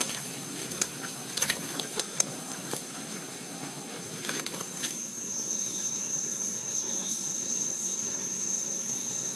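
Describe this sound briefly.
White-nosed coati (pizote) chewing and biting into ripe papaya, a quick run of wet clicks and smacks.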